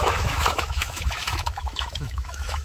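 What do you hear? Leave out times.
Hands groping and splashing in shallow muddy water.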